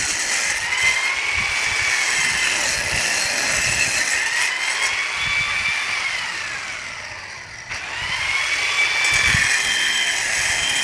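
Handheld angle grinder running and cutting mosaic pool tiles: a steady high whine with a gritty hiss that slowly rises and falls in pitch as the disc works along the tile. It dies away about seven seconds in, then spins up again.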